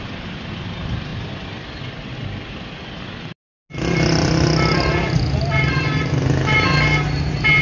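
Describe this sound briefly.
Steady low rumble of street traffic.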